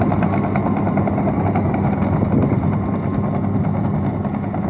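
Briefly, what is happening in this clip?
Komatsu D65PX crawler dozer's diesel engine running steadily under load while it pushes earth with its blade.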